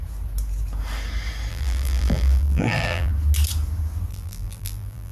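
Scattered light clicks and taps of small chainsaw carburettor parts being handled, with a breath about two and a half seconds in and a low rumble underneath.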